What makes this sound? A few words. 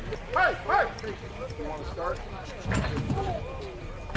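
shouting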